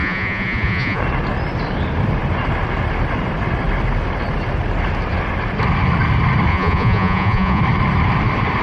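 Outdoor ambience of wind rumbling on the microphone under a faint steady high drone; the drone drops lower and the sound gets louder about five and a half seconds in.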